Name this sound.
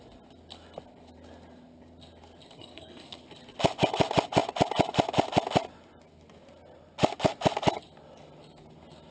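airsoft gun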